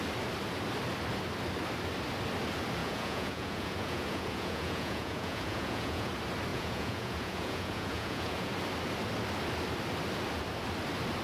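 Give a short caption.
Steady, even rushing of a flowing river's current, unbroken throughout.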